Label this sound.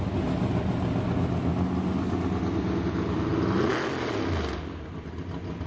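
car engine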